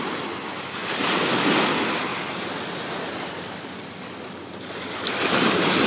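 Sea surf on a beach: waves breaking and washing in, swelling about a second in and again near the end.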